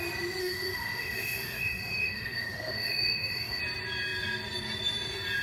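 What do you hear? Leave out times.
Wheels of empty coal hopper cars squealing as they roll through a sharp curve, several held high-pitched squeal tones that come and go over a steady low rumble of wheels on rail. The squeal is flange squeal from the tight radius of the curve.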